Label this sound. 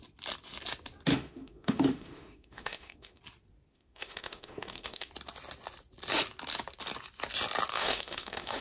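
card pack wrapper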